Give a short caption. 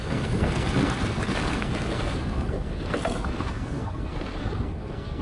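Wind buffeting the microphone over the wash of water along the hull of a Laser (ILCA) sailing dinghy under way.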